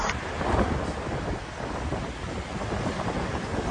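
Wind buffeting the microphone: a steady, fluctuating low rumble with no distinct event.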